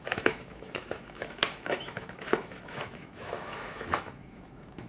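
Cardboard packaging being handled and opened: a series of faint clicks and taps, then a short sliding rustle about three and a half seconds in as the box sleeve slides off the inner tray.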